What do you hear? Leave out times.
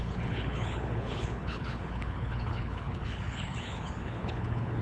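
Grackles giving short, scattered high calls while feeding on spilled birdseed, over a steady low rumble.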